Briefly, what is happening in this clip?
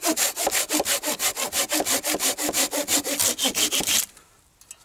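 Folding hand saw with a 25 cm fine-toothed, hardened blade cutting through a fallen branch in quick, even back-and-forth strokes.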